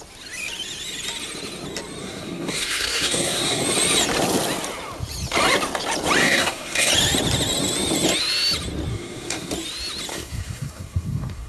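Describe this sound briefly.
Traxxas Summit RC truck's electric motor and gearbox whining, the pitch rising and falling with the throttle in several bursts as it drives over sand, with quieter lulls between.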